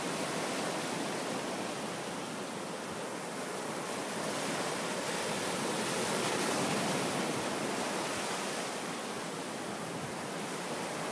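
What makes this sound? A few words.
ocean waves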